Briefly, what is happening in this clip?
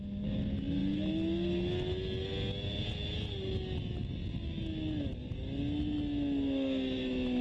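Kawasaki ZX-10R's inline-four engine heard from on board, pulling away and climbing in pitch under acceleration.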